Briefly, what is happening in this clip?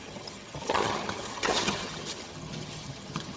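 Tennis ball being hit by rackets and bouncing during a rally on an indoor court.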